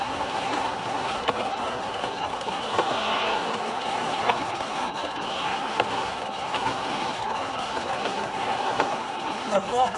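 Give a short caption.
Steady noise of a car driving on a wet highway in rain, heard from inside the car: tyres hissing on the wet road and rain on the windscreen, with faint scattered ticks.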